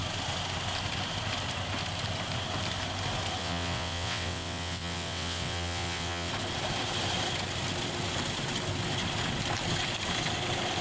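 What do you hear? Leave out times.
Vervaet 625 self-propelled sugar beet harvester lifting beet: engine and lifting machinery running steadily.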